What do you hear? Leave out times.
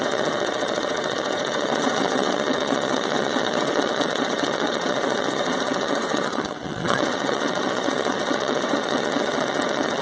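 Baby Lock Jubilant sewing machine stitching an automatic one-step buttonhole, running steadily at a fast, even stitch rate.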